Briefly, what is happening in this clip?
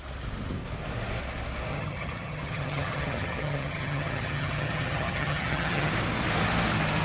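Tractor diesel engines running.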